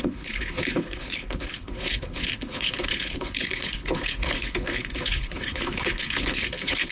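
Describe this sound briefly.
Metal tools and scooter parts clinking, knocking and scraping during hands-on work.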